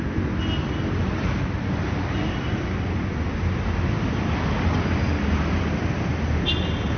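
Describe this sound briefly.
Road traffic: a steady hum of vehicles with several passing close by.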